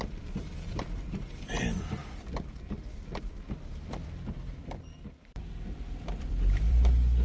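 Car cabin noise while driving slowly: a low engine and road rumble with scattered light ticks. The rumble grows louder near the end.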